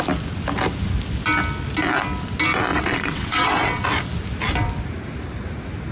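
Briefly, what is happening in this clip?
Minced meat and chopped peppers sizzling in a large metal pan, with a metal ladle stirring and scraping against the pan.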